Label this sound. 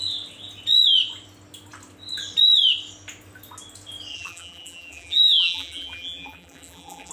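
white-eye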